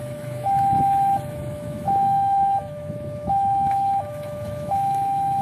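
Automatic railway level-crossing warning siren sounding a steady high–low two-tone cycle, each tone held about two-thirds of a second, the higher tone louder; it signals an approaching train. The tone is clean and smooth: the siren is working normally.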